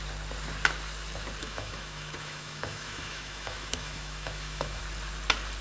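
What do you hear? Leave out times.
Chicken and sliced vegetables sizzling steadily as they stir-fry in oil in a wok.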